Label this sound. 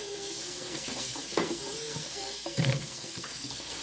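water tap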